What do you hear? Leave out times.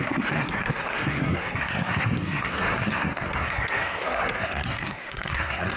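Bicycle tyres rolling over a gravel trail: a steady crunching hiss with frequent small clicks and rattles from the bike.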